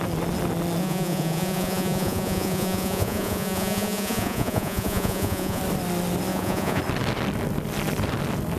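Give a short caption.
DJI Phantom quadcopter's motors and propellers buzzing steadily close to the camera, the pitch sagging and rising again as the motors change speed, with wind noise on the microphone.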